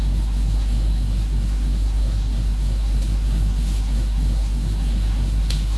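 Steady electrical mains hum, a low drone with a ladder of overtones, with a few faint light clicks.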